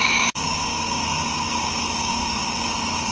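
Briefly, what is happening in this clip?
A skin-treatment machine runs with a steady hiss and a high whine.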